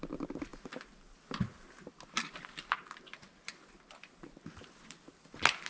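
Footsteps crunching and clicking on loose slate rubble underfoot, at an uneven pace, with the sharpest step near the end.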